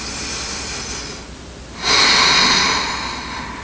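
A woman's slow, quiet exhale during a held yoga stretch, starting about two seconds in and fading away over a second and a half.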